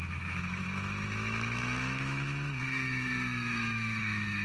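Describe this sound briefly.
A 190cc pit bike's single-cylinder four-stroke engine, close to the mount, revving up and falling back again and again as the bike accelerates along straights and slows for corners. A few sudden sharp dips in pitch break up the rises.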